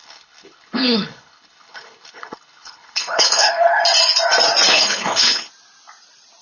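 Rooster crowing once, a loud call of about two and a half seconds starting about three seconds in, with a short falling call earlier on.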